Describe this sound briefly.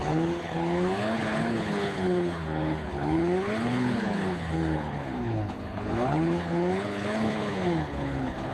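Arctic Cat snowmobile engine under way through deep powder.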